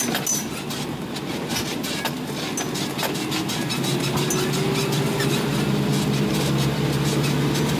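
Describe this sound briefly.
Isuzu NPR 4WD truck's diesel engine running on a rough road, its pitch rising and falling slowly with the revs. Constant small rattles and clicks run under it.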